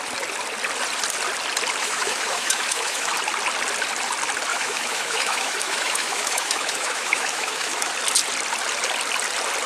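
Water running and trickling steadily at a beaver dam, with a few faint clicks on top.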